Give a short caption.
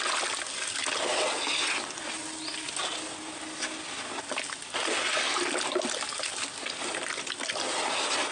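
Hands squeezing and swirling wet cement slurry in a bucket of water, a wet sloshing and squelching in irregular bursts.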